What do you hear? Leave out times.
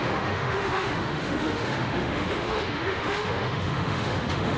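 Louvred freight vans of an SCT intermodal train rolling past at speed: a steady rumble of wheels on rail with rapid, irregular clickety-clack from the wheels crossing rail joints.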